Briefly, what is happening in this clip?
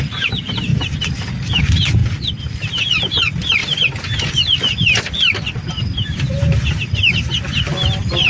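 A knife chopping cassava leaves on a wooden board.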